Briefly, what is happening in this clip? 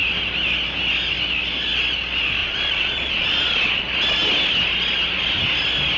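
Surf washing over rocks.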